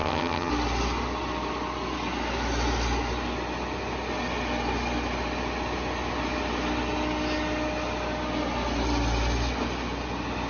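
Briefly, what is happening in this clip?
Sonalika tractor's diesel engine running steadily, driving a tractor-mounted forage harvester for cutting green maize, with a few brief swells in loudness.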